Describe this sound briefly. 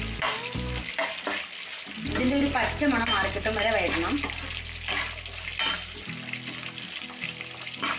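Garlic, green chillies and curry leaves sizzling in hot oil in a non-stick frying pan, with a spatula stirring and scraping across the pan. Wavering pitched sounds come and go in the background.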